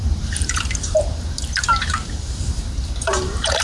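Water plinking, bubbling and dripping as an insulated stainless steel bottle is held under water in a shallow spring pool to fill, with several short, scattered plinks and a louder cluster of drips near the end as the bottle is lifted out.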